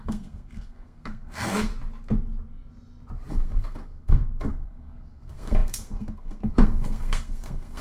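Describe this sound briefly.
Upper Deck The Cup hockey card box being handled and opened: its cardboard packaging rubbing and scraping, with scattered knocks and taps.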